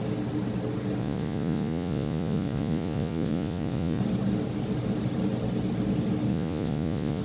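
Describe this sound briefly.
A steady machine hum with a low drone made of several held tones, slowly growing a little louder.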